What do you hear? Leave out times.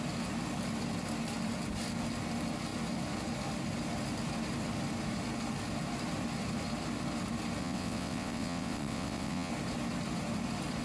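Sonofresco fluid-bed coffee roaster running: its hot-air blower makes a steady rushing hum as the beans churn in the glass roasting chamber.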